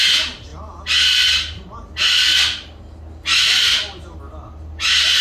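Goffin's cockatoo screaming: five loud screeches, each about half a second long and roughly a second apart.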